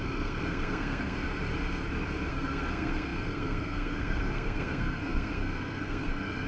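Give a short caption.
2013 Can-Am 1000 XT ATV's V-twin engine running steadily under way, with its tyres on a loose gravel trail.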